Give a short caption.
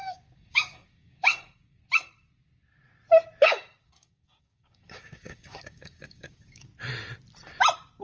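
Siberian husky puppy barking to get an older dog to play.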